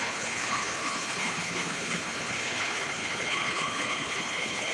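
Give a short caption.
Electric commuter trains (KRL, a JR 205 series among them) running through a station at speed without stopping: a loud, steady rush of wheels on rails as the cars pass close by.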